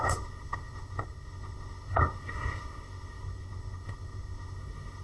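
Kitchen knife cutting through layered dough on a parchment-lined baking tray: a few short, sharp taps as the blade presses down, with a faint paper rustle near the middle. A low steady hum runs underneath.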